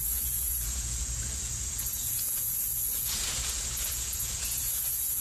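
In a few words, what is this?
insects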